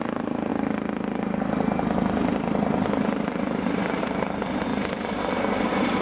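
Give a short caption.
AgustaWestland AW139 twin-turbine helicopters flying low overhead: a loud, continuous rotor beat over a steady turbine whine.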